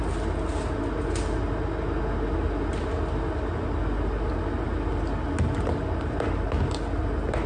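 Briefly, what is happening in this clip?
A steady low rumble throughout, with faint crinkles of a plastic zip bag being handled.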